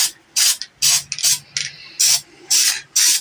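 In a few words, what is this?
spray paint can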